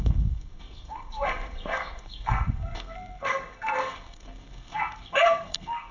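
A dog barking and yipping in a quick series of short, high barks, about a dozen of them, with one louder bark about five seconds in.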